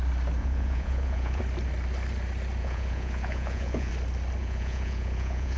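Motorboat engine running at a steady low drone, with a few faint splashes of kayak paddles dipping into the water.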